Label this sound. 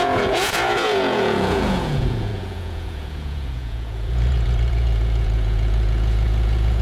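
car engine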